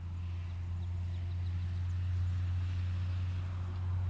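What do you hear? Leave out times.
A steady low mechanical hum from a motor or machine, growing gradually louder.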